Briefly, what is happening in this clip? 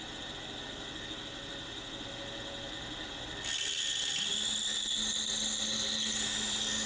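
Pegas bandsaw with a narrow number 9 blade running and cutting a small block of buckeye, its motor humming steadily under a high hiss of blade through wood.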